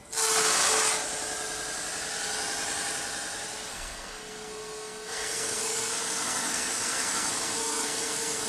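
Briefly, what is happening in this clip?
Ascot S300 Profil brushing machine's cup brushes scouring a rough wooden board as it feeds through: a steady, loud grinding run over a constant hum.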